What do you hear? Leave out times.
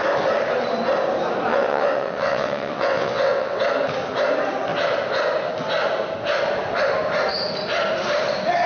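A basketball bouncing again and again on a hard painted court during play, with spectators and players chattering and shouting, echoing in a large hall.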